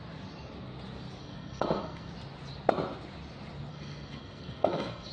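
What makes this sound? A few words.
cricket ball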